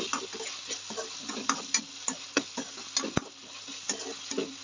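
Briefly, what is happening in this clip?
Sliced onions, tomatoes, peanuts and curry leaves sizzling in hot oil in a kadai, a steady hiss, while a slotted metal spatula stirs and scrapes against the pan in many short clicks and scrapes.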